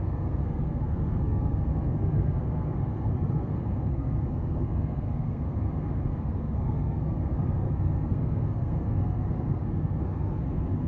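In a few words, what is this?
car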